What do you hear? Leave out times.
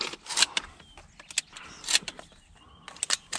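Irregular small clicks, clinks and rattles of hunting gear being handled in a fabric blind, with a shotgun and boxes of shotshells close at hand.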